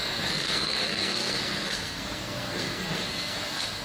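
Steady street traffic noise: a vehicle engine running with a low hum, with a few faint clicks.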